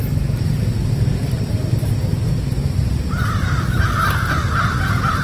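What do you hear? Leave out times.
Baby monkey calling.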